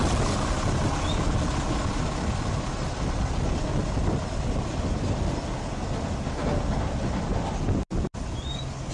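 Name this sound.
truck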